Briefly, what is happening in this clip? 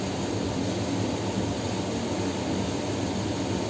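Steady mechanical drone carrying a low, even hum.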